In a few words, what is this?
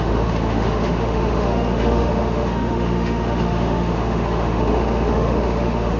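tractor engine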